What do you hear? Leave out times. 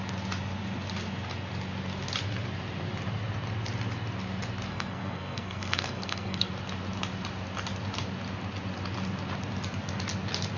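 Small Pomeranian-type dog licking and smacking at ice cream, heard as scattered wet clicks and ticks.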